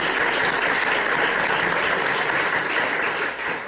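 A small group of people applauding, steady clapping that tapers off near the end.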